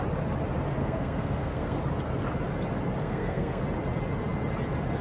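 A steady low rumble of vehicle noise that stays even throughout, with a faint thin high tone in the middle seconds.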